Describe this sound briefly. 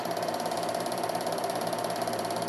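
Film projector running: a steady mechanical whir with a light rattle from the film-transport mechanism, unchanging throughout.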